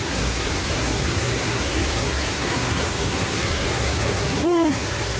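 Steady noise of flowing water from the waterfall and its spring-fed streams. About four and a half seconds in there is one short voiced sound that rises then falls in pitch.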